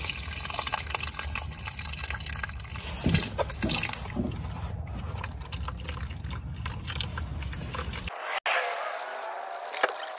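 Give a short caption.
Water pouring in a steady stream from the drain hole of a Wheel Horse lawn tractor casting and splashing into a plastic drain pan. The housing was holding water instead of oil.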